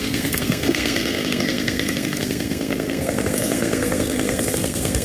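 A small engine running steadily at an even pace, with a fast, regular pulse, and one short knock about half a second in.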